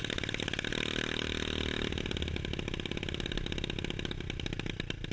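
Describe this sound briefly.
New 170cc 161QMK four-stroke single-cylinder scooter engine on its break-in ride: its pitch climbs as the scooter accelerates and falls back when the throttle eases, several times over. Wind rushes over the helmet-mounted microphone.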